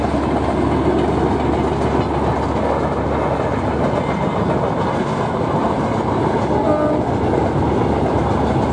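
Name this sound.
train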